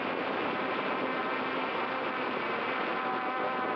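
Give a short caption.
Drone's electric motors and propellers buzzing steadily in flight, heard from the camera on board.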